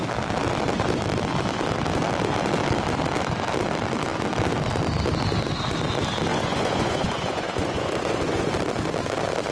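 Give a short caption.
A fireworks barrage with many shells bursting in quick, overlapping succession, their bangs merging into a continuous loud din.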